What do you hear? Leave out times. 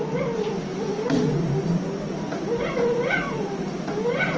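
Drawn-out, voice-like sounds that waver and swoop up and down in pitch.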